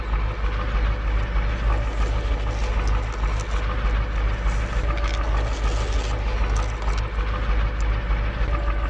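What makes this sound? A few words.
truck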